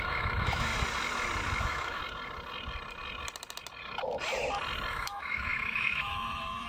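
Radio-controlled excavator's electric motors and gearing whining steadily as the arm swings and the bucket works over a toy dump truck loaded with rocks, with a few sharp clicks between about three and five seconds in.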